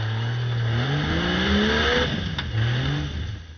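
Rock buggy's engine revving hard under load as it climbs over rocks. The pitch rises steadily for about two seconds, drops, rises again briefly, then falls away near the end.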